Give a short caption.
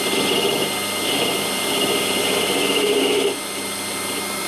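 Warco WM180 mini lathe starting up with a rising whine and running steadily while its tool takes a turning cut along a brass part.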